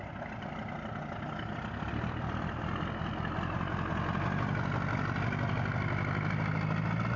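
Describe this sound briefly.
Scania 142's V8 diesel engine running through a straight-through exhaust, with a deep, steady note.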